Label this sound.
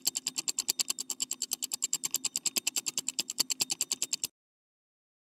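clicking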